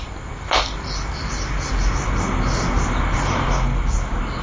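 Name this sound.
handclap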